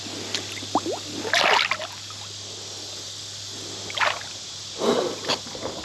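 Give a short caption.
Creek water splashing and dripping in several short bursts.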